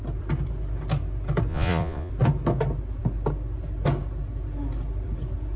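Plastic filter assembly of a Siemens dishwasher being pushed back into the sump and twisted to lock, making a string of irregular clicks and knocks with one sharper knock about four seconds in, over a low steady hum.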